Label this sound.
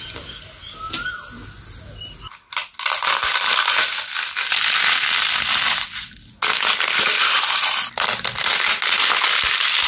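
papad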